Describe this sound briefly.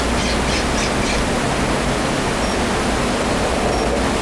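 Low, steady background hiss of a recording room.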